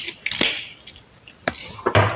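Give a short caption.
Hand-held spice grinders twisted over a bowl.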